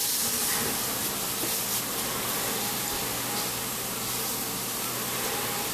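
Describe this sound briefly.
Yarn being drawn through crocheted stitches while sewing by hand with a needle: a handful of short, soft rasps scattered through, over a faint steady hiss.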